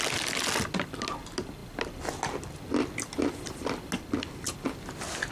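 Plastic snack bag of roasted peanuts crinkling loudly as a hand rummages into it, for just under a second. Then a scatter of small clicks and crackles at a lower level.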